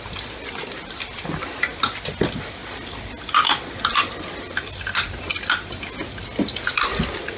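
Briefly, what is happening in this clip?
Whippet puppy chewing a treat.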